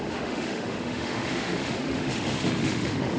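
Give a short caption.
Intermodal freight train's cars rolling past close by.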